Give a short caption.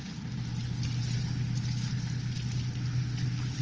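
Footsteps on a muddy, waterlogged path at a steady walking pace.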